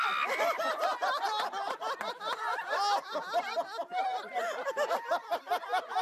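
People laughing hard and without a break, in quick repeated bursts, opening with a high-pitched squeal of laughter.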